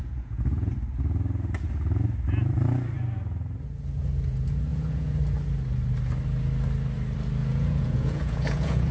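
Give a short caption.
Off-road UTV engines.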